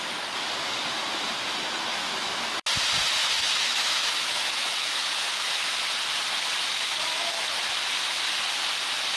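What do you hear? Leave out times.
Steady rush of a mountain stream and waterfall, broken by a few abrupt cuts.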